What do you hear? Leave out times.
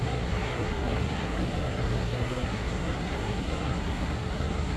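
Idling vehicle engines: a steady low hum that holds unchanged, over a bed of street noise.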